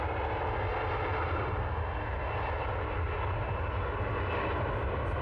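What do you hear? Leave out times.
Boeing 757's twin jet engines at full takeoff power as the airliner rolls past down the runway: a strong whine of several steady tones over a deep rumble.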